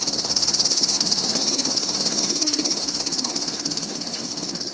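Cicadas singing in a tree: a loud, dense, high-pitched buzz with a fast, even pulse, slowly fading over the last few seconds.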